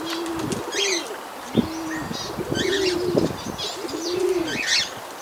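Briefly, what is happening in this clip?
Doves cooing.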